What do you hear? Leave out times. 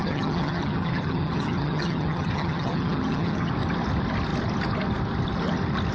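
Water rushing and splashing steadily along the hull of a small inflatable boat under way on an electric trolling motor, with a faint steady whine.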